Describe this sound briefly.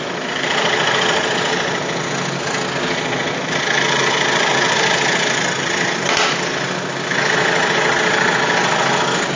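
Entry-level Craftsman scroll saw running, its fine blade cutting through thin wood; the cutting noise swells and eases in stretches as the piece is fed.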